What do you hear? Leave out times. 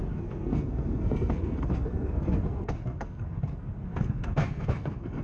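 Blackpool 'Boat' tram car 606 running along the track: a steady rumble of the wheels and running gear, with frequent irregular clicks and knocks as the wheels pass over the rail joints.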